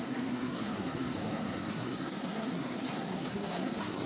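Caterpillar tracked excavator's diesel engine running steadily while it tears into a building, with faint scattered crunches and clanks of debris.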